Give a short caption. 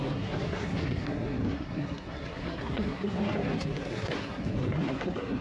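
Strong wind buffeting the microphone over choppy open sea, with the rush of water around a small boat.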